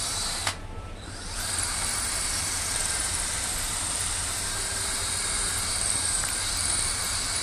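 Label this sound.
drill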